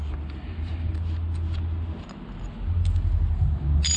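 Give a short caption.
A steel punch put down on a concrete floor with a ringing metallic clink.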